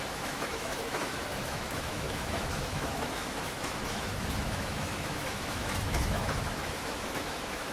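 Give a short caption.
Steady rain: a dense, even hiss with many separate drop hits standing out.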